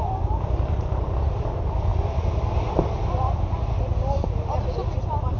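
Low, steady rumble of distant off-road racing motorcycles under faint, indistinct voices, with a single click about two and a half seconds in.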